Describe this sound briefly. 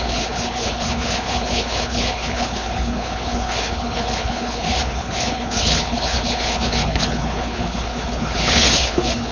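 Green chalk pastel being stroked along paper and fingers rubbing over it to blend the stem: a run of soft, irregular scratchy strokes.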